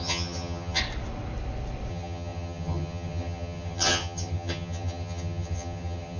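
Scattered small metallic clicks of pliers and a thin pointed tool working at a corroded, seized screw on a backpack sprayer's pump part, with one sharp, louder click a little over three and a half seconds in.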